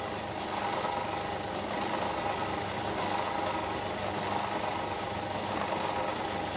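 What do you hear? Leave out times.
Myford lathe running, spinning a milling cutter in its headstock chuck that cuts a quick-change tool holder held in a vertical milling slide, fed slowly by hand. A steady mechanical hum and whine.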